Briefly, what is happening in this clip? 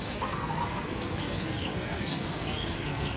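Outdoor ambience of small birds chirping here and there over a steady high-pitched tone and a low background rumble.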